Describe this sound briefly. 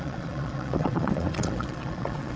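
Thick coconut-milk red curry simmering in a stainless steel saucepan, with bubbles popping irregularly over a steady low hum. The curry is being stewed to make the venison and beef tender.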